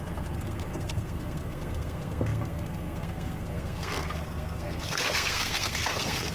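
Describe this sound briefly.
Boat engine idling with a steady low hum.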